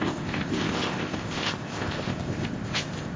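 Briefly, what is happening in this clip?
Wrapping paper rustling and crinkling as it is pulled open inside a cardboard gift box, in irregular bursts.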